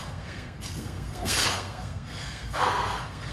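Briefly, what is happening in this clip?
A man breathing hard and deeply, recovering from sets of muscle-ups.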